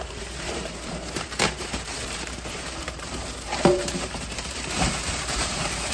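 Plastic grocery bag crinkling as live crabs are shaken out of it into a stainless steel sink, their shells and claws knocking against the metal; the sharpest knock, about four seconds in, rings briefly.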